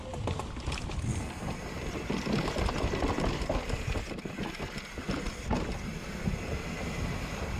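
Mountain bike ridden fast downhill on a dirt trail: tyres rolling and crunching over dirt and roots, with chain and frame rattling and a steady run of small knocks. A sharp knock comes about five and a half seconds in, as the bike hits an obstacle.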